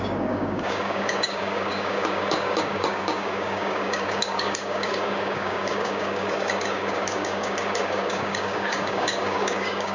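Long metal spoon clinking and scraping against a stainless steel pot as cooked mung beans are stirred into thickened starch liquid: repeated light clinks over a steady background hum.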